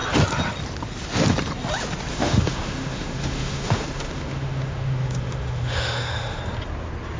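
Footsteps on grass, then the rustle and a few sharp knocks of gear being handled as a backpack is set down, with a faint steady low hum through the middle.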